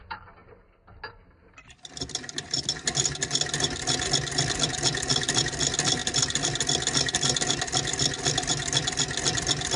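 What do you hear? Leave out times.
Will C. Free sewing machine's rotoscillo shuttle driver and under-bed shafts running, filmed from below. At slowed-down speed they give a soft, regular clicking and ticking.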